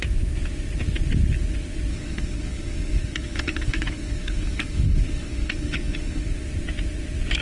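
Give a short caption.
Light, irregular clicks and taps of a plastic mixer casing and its circuit boards being handled, with a few dull low thumps.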